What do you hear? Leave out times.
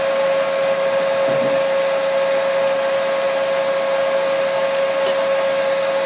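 Pakoras deep-frying in a kadhai of hot oil with a steady sizzle, over the steady hum of an induction cooktop.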